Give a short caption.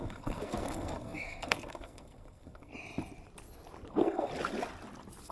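Water sloshing and lapping around a small fishing boat, with scattered knocks and clicks against the hull.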